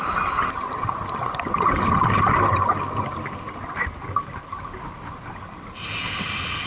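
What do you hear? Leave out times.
Scuba breathing heard underwater.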